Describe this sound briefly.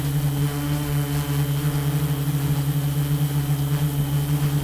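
Tarot 680 Pro hexacopter's six motors and propellers humming steadily in flight, with a thin high whine above the hum.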